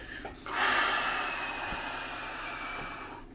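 A long, breathy exhale. It starts suddenly about half a second in and fades out gradually over nearly three seconds.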